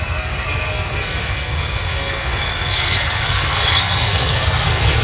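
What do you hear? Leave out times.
Aircraft engine noise rising steadily in loudness.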